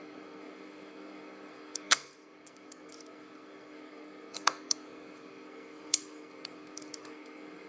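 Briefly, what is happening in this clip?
Utility knife blade working a 3D-printed plastic part off a glass build plate: scattered sharp clicks of steel on glass.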